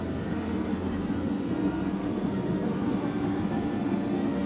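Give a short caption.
Steady machinery and ventilation hum in a machine shop: an even rushing drone with a few faint steady tones in it.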